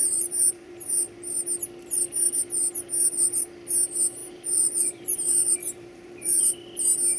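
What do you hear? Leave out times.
Northern cardinal nestlings begging for food.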